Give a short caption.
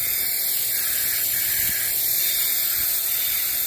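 Worx 40V Hydroshot battery-powered pressure washer spraying a jet of water onto a solar panel's glass.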